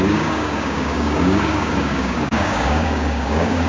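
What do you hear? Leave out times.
UAZ-469 off-roader's engine idling steadily.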